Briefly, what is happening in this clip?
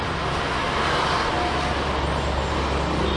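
Road traffic going by on the street.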